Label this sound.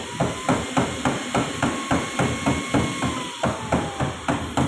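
hammer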